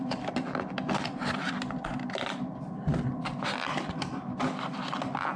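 Hands handling an earbud box and its packaging insert: irregular sharp clicks, taps and rustles as the insert is worked loose and the box is turned over.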